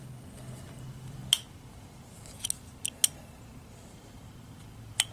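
Metal wrench clinking against a steel toe-arm turnbuckle as it is handled and fitted: a handful of sharp, isolated metallic clicks spread over a few seconds.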